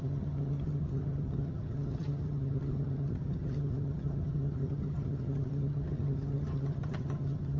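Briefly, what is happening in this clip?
Steady low rumble and engine drone heard inside a passenger jet's cabin as it rolls along the ground, with no marked change in pitch or loudness.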